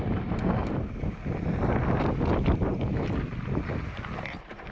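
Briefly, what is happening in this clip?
Wind rushing over the microphone as an electric mountain bike rides fast down rough dirt singletrack. The noise rises and falls with speed, and tyre noise on the dirt and rocks runs through it, along with frequent short rattles and knocks as the bike goes over bumps.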